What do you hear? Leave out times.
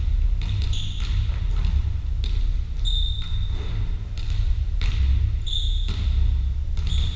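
Several basketballs bouncing at an irregular beat on a wooden sports-hall floor as players dribble, in a large hall. Short high squeaks of shoes on the court come in now and then.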